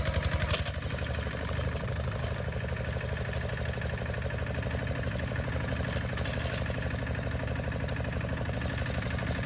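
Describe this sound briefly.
Kubota RT140 single-cylinder diesel on a two-wheel walking tractor running steadily under load, pulling a plough through dry soil, with a rapid even chugging beat.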